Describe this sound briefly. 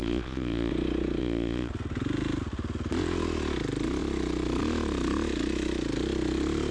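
Enduro motorcycle engine running on the trail, its pitch rising and falling with the throttle.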